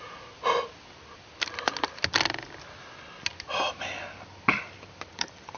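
Camera handling noise inside a ground blind: a run of clicks and knocks as the camera is turned round, with two short breathy huffs, one before the clicks and one after.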